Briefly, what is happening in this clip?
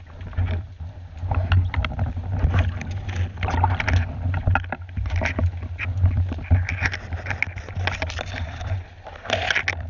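Muffled underwater noise picked up through a camera's waterproof housing: a low, uneven rumble of moving water, with scattered clicks and knocks throughout.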